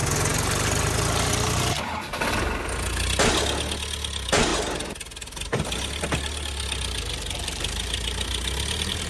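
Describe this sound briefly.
Tractor engine running at a steady idle.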